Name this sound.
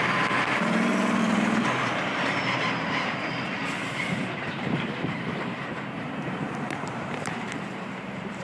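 street traffic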